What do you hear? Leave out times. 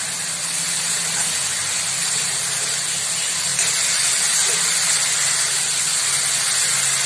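Dried shrimp (sukat) with onion and tomato sizzling in a kadhai as it is stir-fried with a steel spatula: a steady frying hiss that grows slightly louder.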